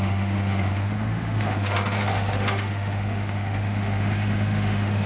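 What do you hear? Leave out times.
Takeuchi TB235CR mini excavator's diesel engine running steadily while the hydraulics work the boom, arm and bucket. The engine note shifts a little in pitch as the load changes.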